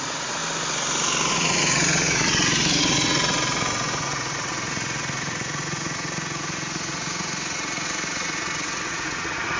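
Small vehicle engines running. An auto-rickshaw passes close about one and a half seconds in, its engine note falling in pitch as it goes by. A steady engine hum carries on, and another vehicle draws near at the very end.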